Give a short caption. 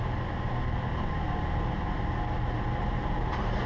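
Vehicle engine idling: a steady low hum.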